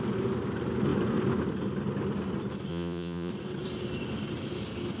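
Engine of a recovery crane running steadily while it hoists a crashed car on its cable, with a thin, wavering high-pitched squeal coming in about one and a half seconds in.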